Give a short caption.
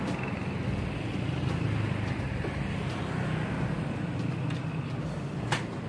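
Street traffic: a motor vehicle engine running steadily with a low hum.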